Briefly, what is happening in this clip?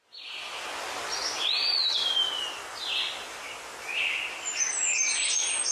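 Several birds chirping and calling over a steady hiss of outdoor ambience, some calls sliding down in pitch.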